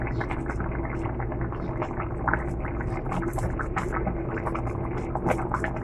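A pot of fish and vegetable broth simmering on the stove, faint bubbling with scattered small pops and clicks; near the end a wooden spoon stirs through it.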